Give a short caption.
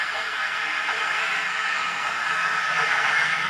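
A CT Elektronik SL76 DCC sound decoder in a Graham Farish N gauge Class 70 model locomotive plays a YouChoos diesel engine soundtrack through a tiny microcube speaker: a thin, steady engine drone as the model runs.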